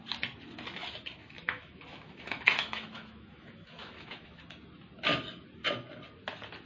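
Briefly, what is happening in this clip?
Stiff pieces of dried cattle rawhide being pressed by hand into a ceramic slow-cooker pot: a run of irregular crisp clicks, knocks and scrapes of hide against hide and the ceramic.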